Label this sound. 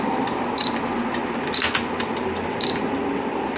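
camera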